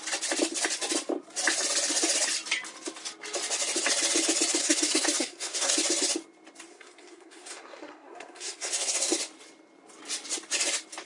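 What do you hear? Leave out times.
Old hand saw ripping lengthwise along the grain of a log: a rasping cut in runs of steady strokes, broken by short pauses.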